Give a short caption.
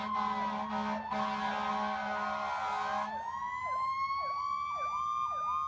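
Fire engine's siren wailing in slow rises and falls.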